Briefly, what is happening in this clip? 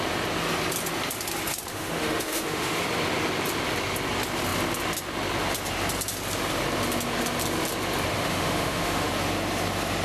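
Yenisei combine harvester's diesel engine running as the machine drives past close by on a muddy track, a steady heavy drone.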